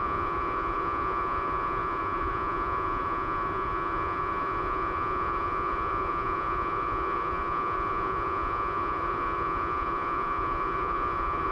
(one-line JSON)
{"title": "Post Box, Malton, UK - the defibrillator in the telephone box ...", "date": "2021-12-19 11:40:00", "description": "the defibrillator in the telephone kiosk ... pair of j r french contact mics to olympus ls 14 ...", "latitude": "54.12", "longitude": "-0.54", "altitude": "77", "timezone": "Europe/London"}